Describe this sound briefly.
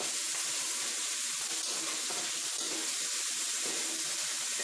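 Pork belly pieces sizzling in hot oil in a wok as their fat renders out.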